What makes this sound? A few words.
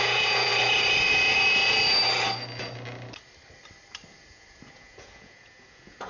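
disc sander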